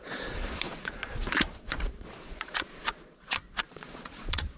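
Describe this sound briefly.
Twigs and dry brush snapping and crackling as someone pushes through a brush pile on foot.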